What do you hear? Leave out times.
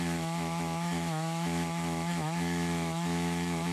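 Gas chainsaw idling.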